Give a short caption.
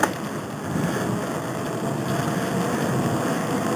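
Wind buffeting the microphone of a bicycle-mounted camera, mixed with the tyres rolling on an asphalt trail: a steady rushing rumble.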